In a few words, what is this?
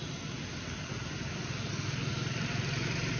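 vehicle engine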